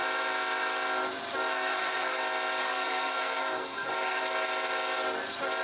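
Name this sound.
train horn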